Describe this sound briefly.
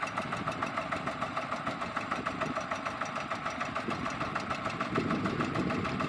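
Single-cylinder diesel engines of two-wheel walking tractors (power tillers) running under load, with a rapid, even beat.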